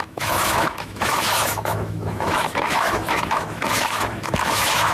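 Hands raking and crumbling dry, crunchy red dirt full of small pebbles in a plastic tub: a run of gritty scraping and crunching strokes, several a second.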